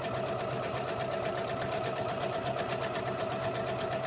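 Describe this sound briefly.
Electric sewing machine stitching a seam through layered fabric: after a short pause and a click.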